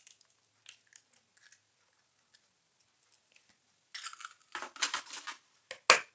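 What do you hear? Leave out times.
Eggs being cracked on the rim of a mixing bowl and their shells pulled apart to separate whites from yolks.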